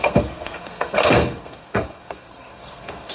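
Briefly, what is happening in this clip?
Hands knocking and tapping against the plastic housing of a Makita battery charger: a handful of separate knocks.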